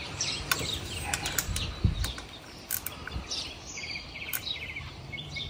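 Small birds chirping and twittering, with a short rapid trill about three and a half seconds in, over a few faint, sharp clicks of hand tools being handled.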